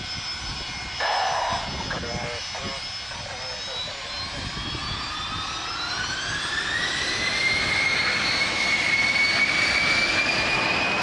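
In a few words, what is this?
jet airliner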